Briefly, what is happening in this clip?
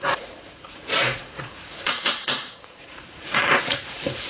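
Leather edge beveler shaving the edges of leather glued to small wooden strop blocks: a series of short scraping strokes, each peeling off a curl of leather.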